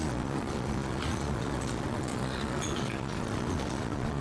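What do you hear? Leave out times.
A person quietly chewing food.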